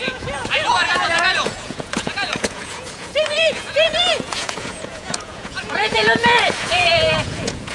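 Women field hockey players shouting high-pitched calls across the pitch, with several sharp clacks of hockey sticks hitting the ball.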